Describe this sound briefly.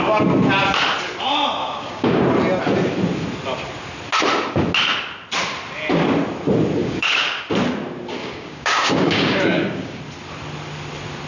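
A baseball bat striking pitched balls again and again in a batting cage.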